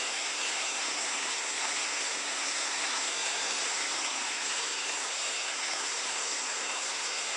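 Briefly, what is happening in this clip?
Steady rain falling, an even hiss with no single drops or other sounds standing out.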